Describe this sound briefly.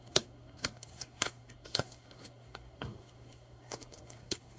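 Cut-out paper doll and paper clothing pieces being handled.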